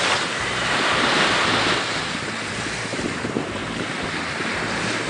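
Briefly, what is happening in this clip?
Small surf washing onto a beach, with wind buffeting the microphone.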